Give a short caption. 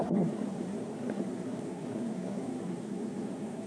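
Steady electrical hum holding several fixed pitches.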